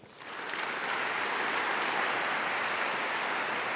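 Audience applauding, swelling in during the first second and then holding steady.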